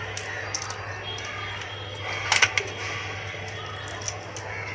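Crab shell cracking and crackling as a blue crab is cleaned by hand, its shell and gills pulled apart: small clicks throughout and a quick cluster of sharp cracks about two and a half seconds in. A low steady hum runs underneath.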